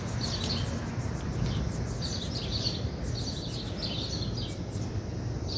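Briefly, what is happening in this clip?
Small birds chirping over and over above a steady low rumble of background noise.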